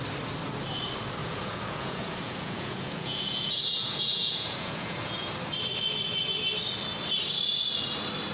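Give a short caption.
Busy bus-stand traffic: engines running with a constant low rumble and vehicle horns tooting repeatedly.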